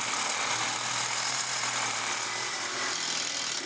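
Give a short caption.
Reciprocating saw cutting through the internal baffle of a cast metal intake manifold, running steadily.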